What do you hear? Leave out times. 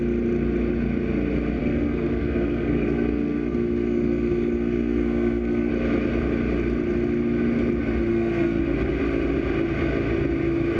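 Jet boat's engine running at steady speed, heard from on board: a constant drone that barely changes in pitch, over the rush of water.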